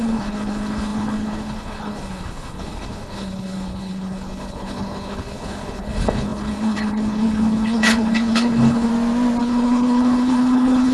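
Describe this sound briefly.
Peugeot 205 GTi race car's four-cylinder engine heard from inside the cabin under racing load.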